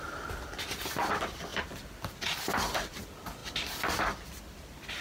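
Pages of a paperback colouring book being flicked through by hand: several short, quiet paper swishes.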